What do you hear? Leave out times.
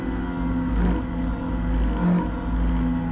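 Opel Speedster's naturally aspirated 2.2-litre four-cylinder engine driven hard on track, heard from inside the cabin: its pitch climbs repeatedly under acceleration and drops back at gear changes and for corners, over a heavy low rumble.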